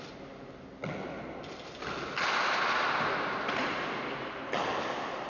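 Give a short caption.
Hardball handball rally.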